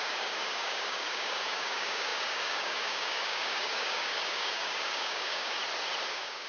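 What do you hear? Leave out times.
Ocean surf breaking, a steady rushing wash of waves.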